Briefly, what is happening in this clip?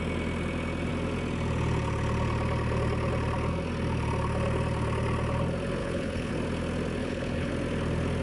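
JCB 3DX backhoe loader's diesel engine running as the machine climbs a steep bank, its note shifting up and down several times.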